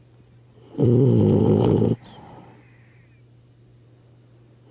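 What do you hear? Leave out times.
French bulldog puppy snoring in its sleep.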